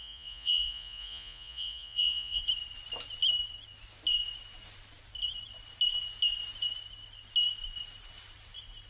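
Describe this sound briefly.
Bell miners calling: a steady high ringing of many overlapping bell-like notes.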